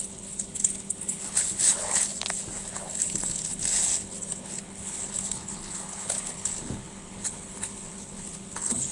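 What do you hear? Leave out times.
Crisp roasted Peking duck skin crackling and crunching under a carving knife, a run of small irregular crackles as the blade cuts through it.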